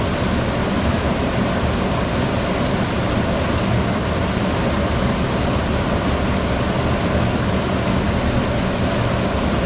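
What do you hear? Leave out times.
Steady rushing of water flowing through a laboratory flume, with a constant low hum underneath and no change throughout.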